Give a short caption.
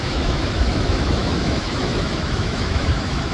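Sea surf washing over a rocky shore at low tide, a steady rush of breaking waves, with wind rumbling on the microphone.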